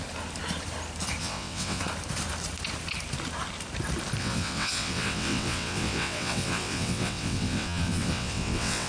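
Galloping horse's hoofbeats thudding on turf in a quick rhythm, denser and louder in the second half, with a few sharp clicks over the top.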